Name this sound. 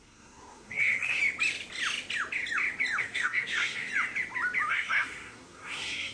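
bird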